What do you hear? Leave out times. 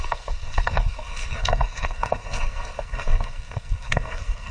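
Mountain bike rattling over a rocky dirt trail: irregular clicks and knocks from the tyres and frame hitting stones, over a low rumble of wind on the microphone.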